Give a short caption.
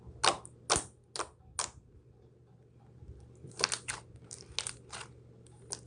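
Slime squeezed and poked between fingers, giving irregular sharp clicking pops that come in clusters with short pauses between them.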